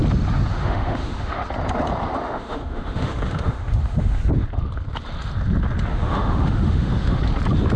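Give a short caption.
Wind buffeting the microphone over the rumble of a mountain bike riding down a rough trail, with a few scattered knocks.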